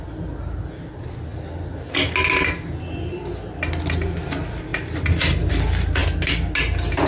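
Knife and hands working a fried bread pakora on a stainless steel plate: metal clinks, taps and scrapes. There is a loud clatter about two and a half seconds in and a run of quick knocks later on.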